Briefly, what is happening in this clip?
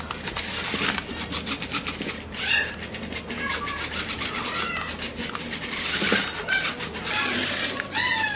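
Small DC motor and plastic gear train of a homemade remote-control car running on a single 3.7 V cell, a dense rattling clatter as it drives across the floor; an extra large gear has been added to raise its torque.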